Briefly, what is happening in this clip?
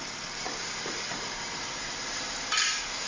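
Newlong portable bag-closing sewing machine running steadily with an even motor whine.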